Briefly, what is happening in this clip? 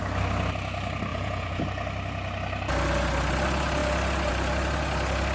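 Engine idling steadily, a recorded engine sound laid over the picture rather than anything the plastic toys make; its tone changes abruptly at several splices.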